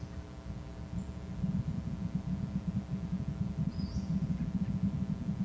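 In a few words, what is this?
outdoor ambience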